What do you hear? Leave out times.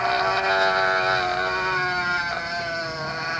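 A man's long, high-pitched, wavering whine of pain, held without a break and sinking slightly in pitch.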